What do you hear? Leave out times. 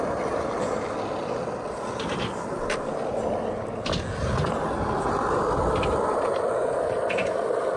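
Skateboard wheels rolling over concrete and ramp surfaces, a steady rolling rumble with sharp knocks every so often from the board and trucks.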